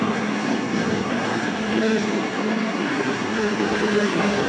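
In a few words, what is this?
UTV engine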